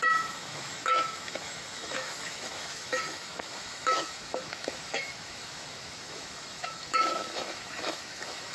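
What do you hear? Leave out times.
A metal spatula stirring spices into onion and garlic frying in oil in a metal cooking pot on a wood fire. It knocks and scrapes against the pot in irregular clinks, some in quick clusters, each ringing briefly, over a faint sizzle.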